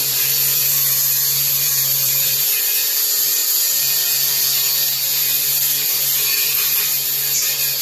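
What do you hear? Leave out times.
Grinder with a wire wheel running steadily, scrubbing rust and loose paint off a steel mower deck to bare it for primer.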